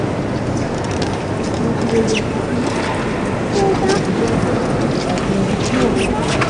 Chartres, France - The cathedral
A quiet day inside the Chartres cathedral.
Cloi Notre Dame, Chartres, France